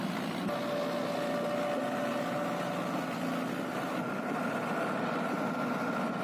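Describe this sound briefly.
Mahindra Arjun Ultra-1 555 DI tractor's four-cylinder diesel engine running steadily while the tractor is bogged down in deep mud.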